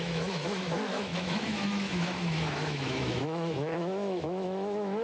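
Rally car engines revving hard, the pitch climbing and dropping again and again through gear changes and lifts. A hiss of tyres on a loose dirt road runs underneath.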